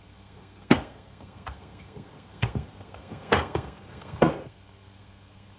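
About five sharp knocks over a few seconds, irregularly spaced and some of them doubled, the first and last the loudest, over a faint steady hum.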